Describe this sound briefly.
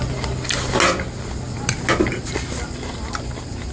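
A person chewing a mouthful of pork rib and broccoli, with the scrape and clink of a metal fork against the plate.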